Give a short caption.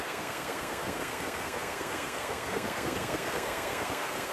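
Small sea waves breaking and washing up onto a shallow sandy shore: a steady, unbroken rush of surf with small swells in loudness as each wave comes in.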